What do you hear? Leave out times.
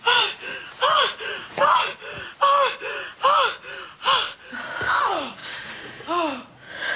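A woman's cries of pleasure.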